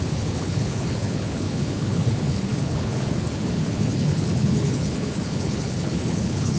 Sigale, Frankreich - Boulevard du Cross, Alpes-Maritimes - Life in a meadow, some cars passing by
Boulevard du Cross, Alpes-Maritimes - Life in a meadow, some cars passing by.
[Hi-MD-recorder Sony MZ-NH900, Beyerdynamic MCE 82]